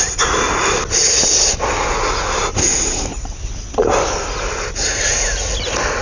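A bhuva (spirit medium) in a possession trance breathing heavily in a string of hissing breaths, each under a second long and spaced about a second apart, with a quieter spell midway.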